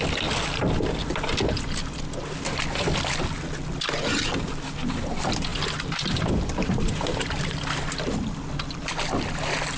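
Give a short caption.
Knocks and rattles of a mesh fishing pot being handled on a small boat's gunwale as crabs are picked out of it and thrown back, under a steady low hum.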